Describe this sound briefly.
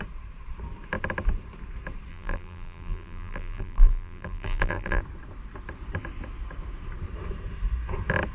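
Motorcycle on the move, heard from the bike: a steady low rumble with wind noise, and frequent short knocks and rattles throughout.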